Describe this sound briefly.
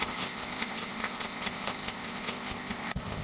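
Sewing machine running steadily: an even, rapid clicking of the stitching mechanism over a steady motor hum.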